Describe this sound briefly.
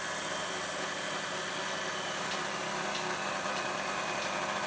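Abrasive chop saw with a 14-inch metal-cutting wheel grinding through a metal bar, a loud, steady hiss and grind.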